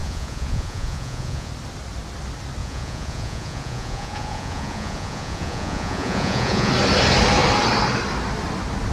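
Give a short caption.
Street traffic: cars driving past one after another, each swelling and fading.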